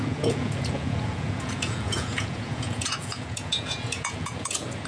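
Scattered small clicks and wet smacks of close-up eating of snakehead fish porridge, from mouth and chopsticks, over a low steady hum.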